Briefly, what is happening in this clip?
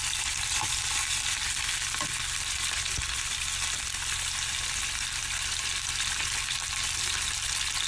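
Chicken pieces sizzling steadily in olive oil in a nonstick frying pan, with a few light knocks of metal tongs against the pan as the pieces are turned.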